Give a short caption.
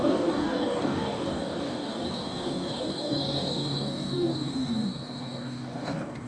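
Electric trams running on street track.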